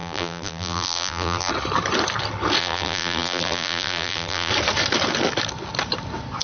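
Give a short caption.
Crisp crackers being bitten and chewed close to the microphone, a dense run of crunches, with the plastic wrapper and cracker tray crinkling and rustling in between.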